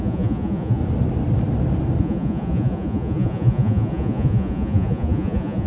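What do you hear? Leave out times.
Steady, deep cabin noise of a jet airliner in flight: engine and airflow noise heard inside the cabin at a window seat.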